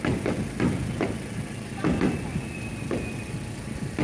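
Fireworks bursting: an irregular series of sharp bangs, about eight in four seconds, each with a short echoing tail.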